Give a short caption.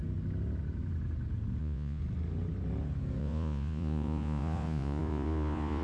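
ATV engine running under way, its pitch rising and falling with the throttle.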